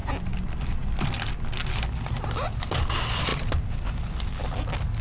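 Handling noise from a cardboard trading-card hobby box being opened: rustling and crinkling of cardboard and the foil packs inside, with scattered sharp clicks and taps.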